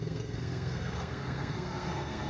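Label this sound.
motorbike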